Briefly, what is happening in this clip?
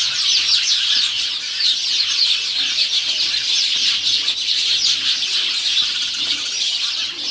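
A dense, continuous chorus of many small birds chirping.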